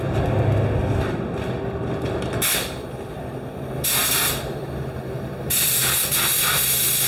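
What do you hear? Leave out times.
Gravity-feed paint spray gun hissing each time its trigger is pulled, spraying paint: two short bursts.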